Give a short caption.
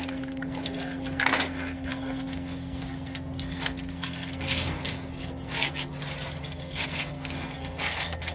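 Rustling, scraping and small irregular clicks of a wiring harness and hands being worked along a dump truck's frame, over a steady low hum.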